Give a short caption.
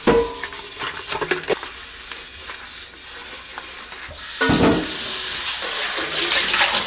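Kitchen tap running into a stainless steel sink and over tomatoes in a stainless steel container, with a few knocks of the metal container.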